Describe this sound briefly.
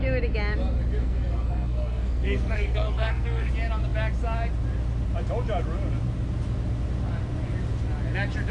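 A large party boat's engines drone steadily while it runs underway, with wind buffeting the microphone and the rush of water along the hull. Voices come and go over the engine noise.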